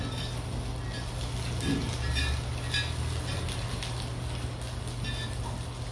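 Chicken skewers sizzling on a hot grill pan, a steady frying hiss, with a few light clicks of metal tongs against the pan, the sharpest about three seconds in. A steady low hum runs underneath.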